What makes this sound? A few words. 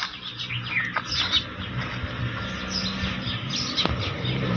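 toy vehicle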